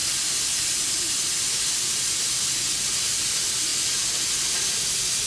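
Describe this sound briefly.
Cutting torch of a Vernet Behringer CNC beam-processing machine hissing steadily as it cuts through a steel beam.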